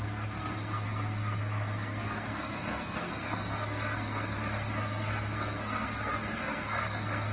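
G-scale model Big Boy steam locomotive running along the track toward the microphone: a steady low hum with a rough hiss over it.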